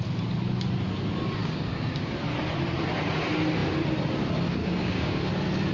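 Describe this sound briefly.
Road traffic going by: motorcycles and other motor vehicles running past in a steady wash of engine noise that swells as individual vehicles pass.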